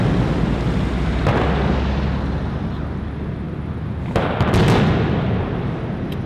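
Aerial firework shells bursting: one boom about one and a half seconds in, then a quick cluster of several booms nearer the end, each trailing off in a long rolling echo.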